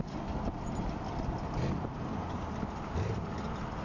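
1998 GMC race truck's engine running hard as the truck drives across the desert, its note rising and falling, rising again about three seconds in.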